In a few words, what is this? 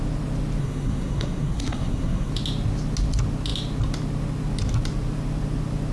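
computer keyboard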